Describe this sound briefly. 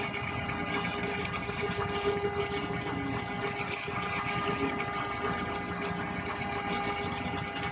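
Laundry tag printer printing.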